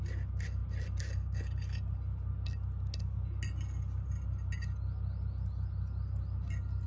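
A steady low hum with a quick run of light clicks and clinks that thins out, then a high chirp repeating a few times a second from about five seconds in.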